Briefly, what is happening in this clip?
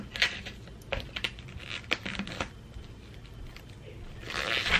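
Plastic cling wrap on a foam meat tray being slit open with a chef's knife: scattered crinkles and sharp clicks of the film and tray.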